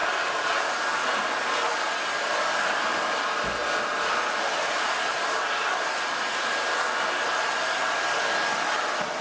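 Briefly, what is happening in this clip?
Nilfisk GM80 canister vacuum cleaner running steadily with a floor nozzle working a hard floor, a thin steady whistle over the motor noise.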